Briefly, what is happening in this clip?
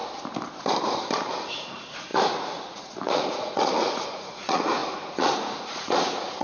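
Tennis ball struck by rackets in a baseline rally, with the ball's bounces between strokes.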